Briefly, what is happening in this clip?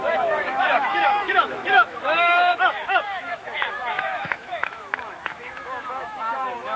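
Many voices shouting and calling over one another across an outdoor soccer field, with a few sharp knocks in between.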